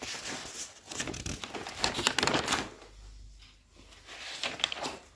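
Close rustling and crinkling handling noise in several short stretches, loudest between about one and a half and two and a half seconds in.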